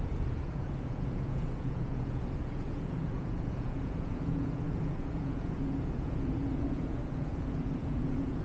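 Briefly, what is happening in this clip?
Steady low hum of city street traffic.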